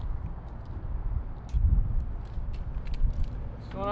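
Uneven low rumble with scattered light metallic clicks and jingles, a few per second.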